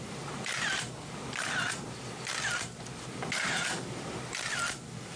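Film camera shutter firing five times, about once a second, each shot a sharp click followed by a brief whir and a second click as the film is wound on.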